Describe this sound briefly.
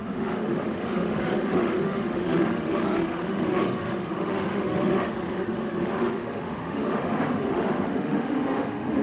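Jet airliner flying low overhead, its engines giving a steady, rumbling noise.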